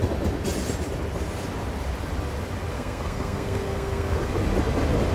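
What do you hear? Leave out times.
Glacier Express train running past on its track.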